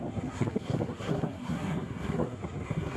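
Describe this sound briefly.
Riding noise on a moving two-wheeler in city traffic: a steady low rushing drone with wind buffeting the microphone.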